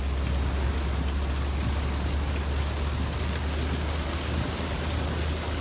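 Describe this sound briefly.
Heavy rain falling on a moving car and its tyres hissing on the waterlogged road, heard inside the car's cabin over a steady low rumble from the car.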